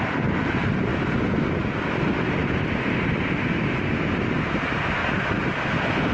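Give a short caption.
Wind buffeting the microphone.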